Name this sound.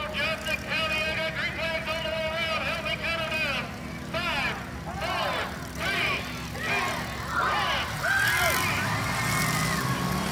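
car engine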